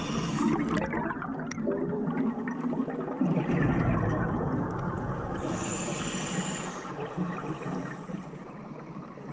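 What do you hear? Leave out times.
Scuba breathing through a demand regulator underwater: a hiss on each inhale.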